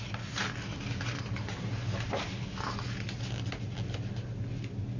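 Paper pages of a hardcover picture book being turned and handled: soft rustling with a scattering of faint ticks and scrapes.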